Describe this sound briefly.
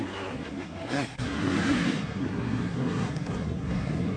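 Off-road dirt bike engines revving up and down in quick waves as the riders work the throttle through mud.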